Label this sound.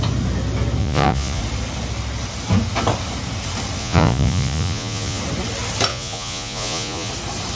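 wok stirring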